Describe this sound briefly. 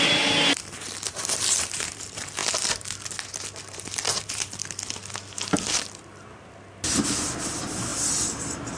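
Handheld vacuum cleaner running with a steady whine.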